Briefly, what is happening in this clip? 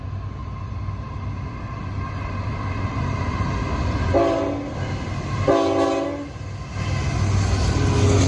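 Norfolk Southern ET44AC diesel-electric locomotive at the head of a loaded coal train, its engine and wheels rumbling louder as it comes up and passes close below.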